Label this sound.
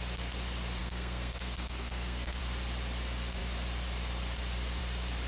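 recording noise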